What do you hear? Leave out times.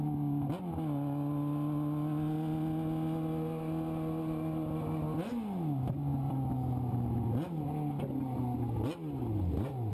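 Yamaha motorcycle engine heard from onboard, its pitch falling and rising with the throttle and gear changes.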